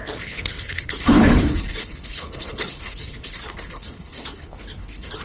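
Mostly near silence, with a brief rustle of folded paper about a second in and a few faint clicks later, as paper Sonobe origami units are handled and slotted together.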